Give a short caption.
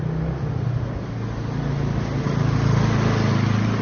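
A motor vehicle passing close by.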